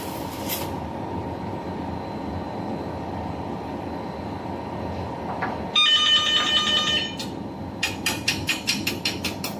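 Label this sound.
arc welding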